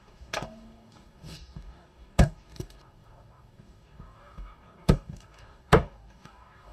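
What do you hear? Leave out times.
Meat cleaver chopping raw chicken heads on a thick round wooden chopping block: about six loud, sharp chops at uneven intervals, with a few lighter knocks between them.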